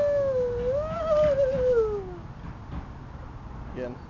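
A long, drawn-out voice call lasting about two and a half seconds: it rises, wavers in the middle, then slides down in pitch and fades.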